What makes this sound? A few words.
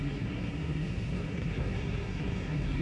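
tractor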